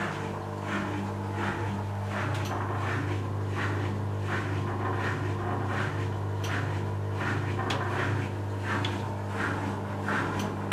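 The original 1992 Askoll magnetic drain pump of a Zanussi Super Jetsystem washing machine running: a steady low hum with irregular short rushing noises over it, and a single sharp click near the end. It is slightly noisy, which the owner puts down to its age.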